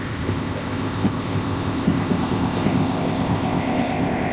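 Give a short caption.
Bangladesh Railway intercity passenger coaches rolling past close by, the wheels clicking over the rail joints.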